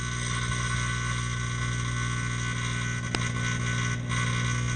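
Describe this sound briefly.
1000-watt microwave oven running with light bulbs inside: a steady electrical hum with fan noise.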